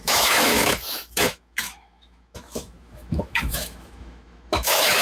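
Packing tape pulled off a tape gun across a box: two long ripping strokes of about a second each, one just after the start and one about four and a half seconds in, with short knocks and clicks between them.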